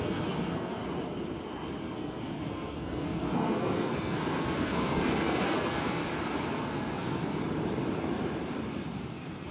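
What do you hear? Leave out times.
Blue Angels F/A-18 Super Hornet jets taxiing past, their twin turbofan engines running with a steady rush and a thin high whine. The noise swells and fades several times as the jets roll by one after another.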